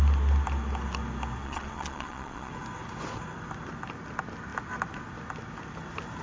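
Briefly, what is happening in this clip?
Pet mice nibbling a corn-and-seed treat stick and shuffling in hay bedding: many small, fine clicks and crackles.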